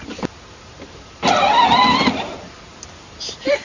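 Children's battery-powered John Deere Gator ride-on toy driving off across the grass, its electric motor and gears whining, loudest for about a second partway through.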